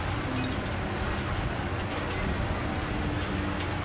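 Steady fairground din heard from high up: a low mechanical rumble of rides and machinery with crowd noise mixed in.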